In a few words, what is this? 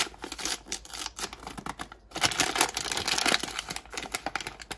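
plastic wrapper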